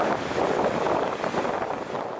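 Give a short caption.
Small waves washing up and foaming onto a sandy shore, with wind buffeting the microphone.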